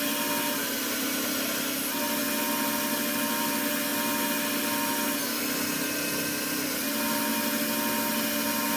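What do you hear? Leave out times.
Belt grinder running as a 52100 steel knife blade is ground on it: a steady grinding rush over a constant motor hum.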